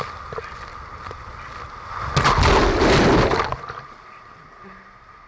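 Water rushing and splashing around a rider sliding down an enclosed waterslide tube. A loud surge of splashing about two seconds in lasts about a second, then the rushing drops to a quieter wash.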